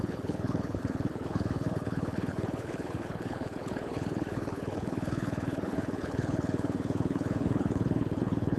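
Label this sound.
motorcycle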